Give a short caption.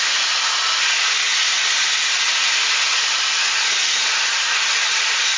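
Dry ice blasting gun blowing a steady, loud hiss of compressed air and dry ice pellets onto the wheel well and suspension to strip grime, its tone shifting a little now and then.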